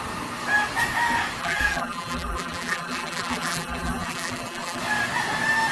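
A rooster crowing twice, once about half a second in and again near the end, over a faint steady low hum.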